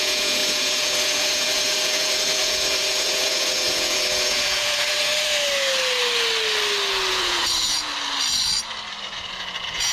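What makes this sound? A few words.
angle grinder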